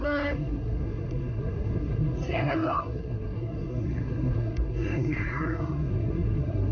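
Steady low rumble of a car cabin on the move, with several short, high-pitched vocal calls from a young child that glide up and down in pitch.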